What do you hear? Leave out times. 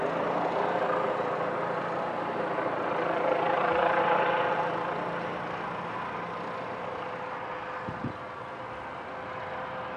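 Twin-engine Airbus Helicopters EC135 flying overhead.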